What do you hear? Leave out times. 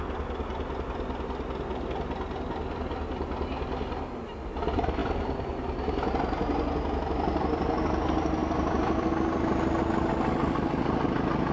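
Class 205 'Thumper' diesel-electric multiple unit's English Electric four-cylinder diesel engine working hard as the unit pulls away and approaches, with the throbbing low beat the class is nicknamed for, growing louder throughout.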